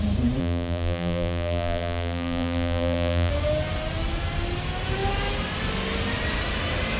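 GM 427 big-block V8 of a 1979 GMC 6000 bus accelerating under load, heard from inside the cabin: a low rumble with a note that rises slowly and steadily in pitch until near the end.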